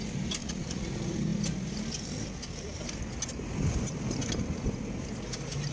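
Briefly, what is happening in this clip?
Irregular light metallic clicks and clinks of a steel ring spanner working a nut on a truck's leaf-spring mounting, over a low steady rumble.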